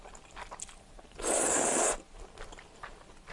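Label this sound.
noodle slurping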